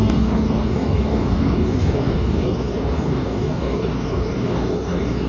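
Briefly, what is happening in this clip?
SEPTA Route 10 trolley, a Kawasaki light rail car, running along street track, heard from inside the car.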